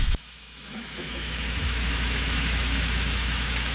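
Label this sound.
frying food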